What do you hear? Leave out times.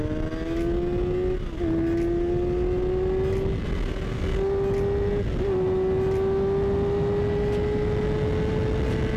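Sport bike's inline-four engine pulling under way.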